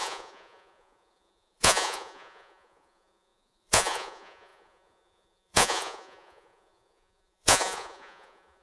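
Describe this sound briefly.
FN 509 CC Edge 9mm pistol with its compensator, firing about a dozen single shots of 125-grain TPJ ammunition in slow, deliberate fire.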